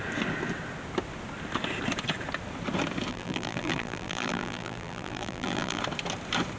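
Scattered crinkles and clicks of a plastic beef jerky bag being handled and rummaged through, with one sharper snap about four seconds in.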